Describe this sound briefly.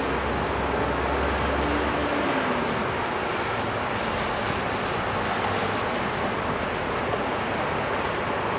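Boeing 737-700's CFM56-7B jet engines at takeoff thrust, a steady rushing jet noise heard from behind as the airliner accelerates down the runway and lifts off.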